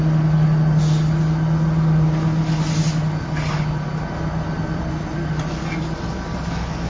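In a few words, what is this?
engine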